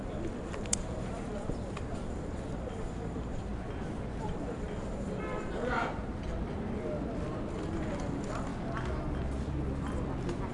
Hauptbahnhof, Frankfurt am Main, Deutschland - Street with voices
A recording in front of the station, voices in different languages are heard.